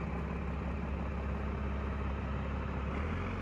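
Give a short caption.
Armoured military vehicle engine running.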